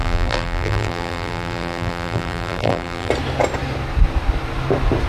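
Light clicks and knocks of small metal parts being handled and set down on a workbench, a handful of them, the sharpest about halfway through, over a steady low hum.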